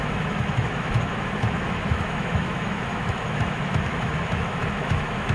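Steady rumbling background noise, with a few faint short clicks.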